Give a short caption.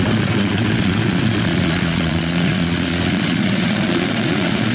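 Avro Lancaster's four Rolls-Royce Merlin V12 engines running together on the ground during an engine run, propellers turning.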